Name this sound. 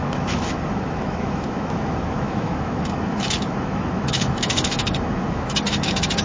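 spring mechanism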